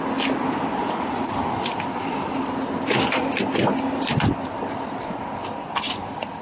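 A Toyota car door being unlatched and pulled open: a quick run of sharp clicks and knocks from the handle and latch, loudest about four seconds in.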